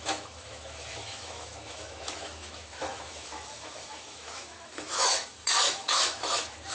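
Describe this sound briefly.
Metal spatula scraping and clattering against a metal kadhai while milk cake is stirred and mashed as it roasts.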